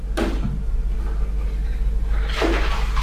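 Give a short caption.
Handling noises.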